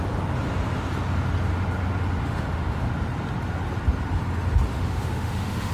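City street ambience: a steady low rumble of road traffic. Two short knocks sound about three and a half and four and a half seconds in.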